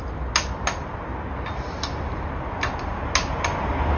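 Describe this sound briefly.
Hand ratchet clicking in short, irregular strokes while snugging up small water pump bolts, over a low background rumble.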